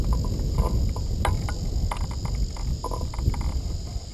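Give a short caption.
Steady low rumble of wind on a hang glider's keel-mounted camera microphone.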